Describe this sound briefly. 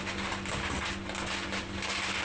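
Crinkling and rustling of a plastic packet of vermicelli noodles being cut open with scissors and handled, with small irregular crackles throughout. A steady low hum runs underneath.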